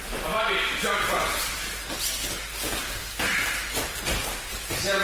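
Indistinct voices in a large, echoing hall, with one short sharp knock or slap about three and a half seconds in.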